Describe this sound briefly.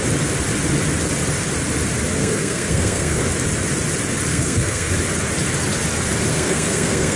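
Heavy rain falling steadily, with several rolls of thunder rumbling through it.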